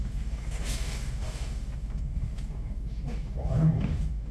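Houseboat engine running with a steady low hum at slow manoeuvring speed, heard from inside the wheelhouse. A brief rushing sound comes about half a second in, and a short sound that rises and falls in pitch comes near three and a half seconds in.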